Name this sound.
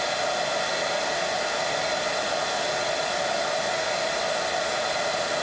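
hair dryer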